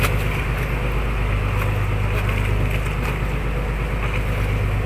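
Motorboat engine running steadily at low speed with an even, low drone as the boat casts off from the quay.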